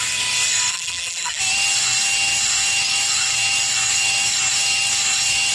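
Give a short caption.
A steady machine noise, like a power tool running.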